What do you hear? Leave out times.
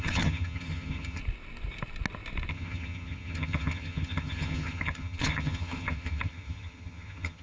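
A mountain bike rolling fast down a rough dirt and stone trail, with a low rumble from the tyres and wind buffeting the microphone. Sharp knocks and rattles come as the bike hits stones.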